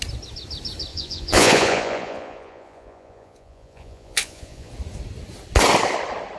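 Two gunshots about four seconds apart, each followed by about a second of echo. The first is from an AR-style carbine; the second is a pistol shot after the transition from carbine to pistol. A single short, sharp click comes between them.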